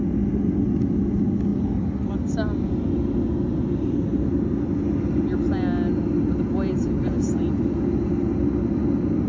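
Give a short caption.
Steady low drone and hum inside a jet airliner's cabin while the plane stands on the ground being de-iced.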